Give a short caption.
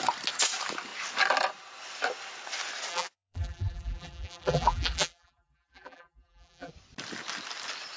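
Plastic Right Guard bottle crushed under a car tyre on asphalt.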